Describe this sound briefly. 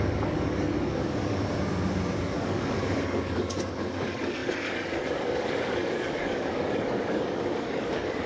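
Amtrak diesel-hauled passenger train passing.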